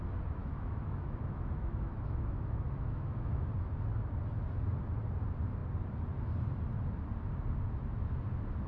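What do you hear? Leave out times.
Steady low rumble of city traffic.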